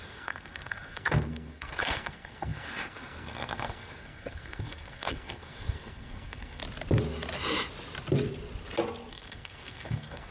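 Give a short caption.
A knife being worked down through a block of ballistics gel and the gel handled: irregular clicks and short scraping noises.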